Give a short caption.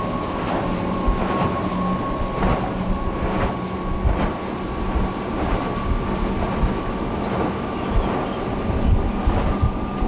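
A catamaran's outboard engines running at full speed, with a steady whine that creeps up in pitch as the boat accelerates past 50 mph. Underneath is a heavy rumble of hull and water.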